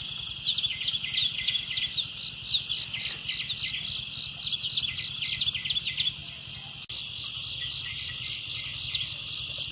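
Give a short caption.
Insects trilling in a steady high-pitched chorus.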